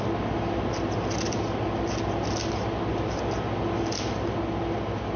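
Kitchen scissors snipping iceberg lettuce leaves: a string of short, crisp snips at irregular intervals, the loudest about three and a half seconds in.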